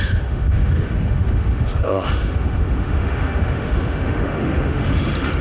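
Low, steady rumble of a jet airplane flying over.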